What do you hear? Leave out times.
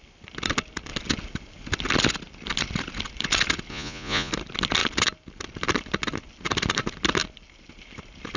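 A mountain bike clattering and rattling over a rough, leaf-covered trail on a fast descent, in irregular bursts of knocks.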